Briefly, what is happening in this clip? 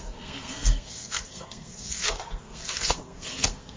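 A spatula stirring sweetened mung bean paste cooking down in a pot.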